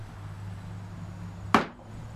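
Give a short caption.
Wooden mallet striking a carving gouge, chopping cuts into a carved wooden panel.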